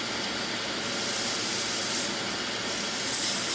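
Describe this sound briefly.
Double-bone lamb chop searing in hot olive oil in a skillet: a steady, loud sizzle whose high hiss brightens and dims at times.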